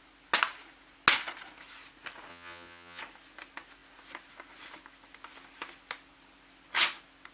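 Folding pocket knife's steel blade stabbing into a sheet of printer paper and slicing across it, in a paper-cutting test of a freshly re-sharpened blade. Two sharp cracks come about half a second and a second in, the second the loudest, then a run of small crackling ticks as the blade cuts through, and one more loud crack about six and a half seconds in.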